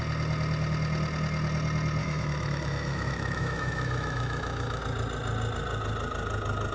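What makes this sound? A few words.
cow; tractor engine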